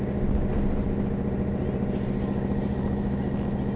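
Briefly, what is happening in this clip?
Mercedes-Benz Citaro city bus's rear-mounted diesel engine idling steadily while the bus stands at a stop.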